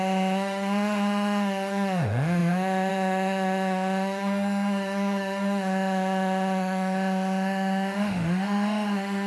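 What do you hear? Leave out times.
Chainsaw cutting through a poplar trunk during felling.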